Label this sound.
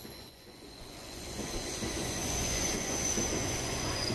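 train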